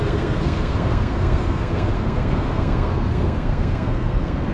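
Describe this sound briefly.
Steady city street traffic noise: a low, even rumble with no distinct events standing out.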